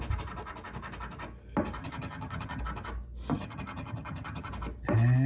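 A coin scraping the coating off a paper scratch-off lottery ticket, in three passes of quick back-and-forth strokes, each about a second and a half long with short pauses between. Just after the third pass, a voice holds one long, level note.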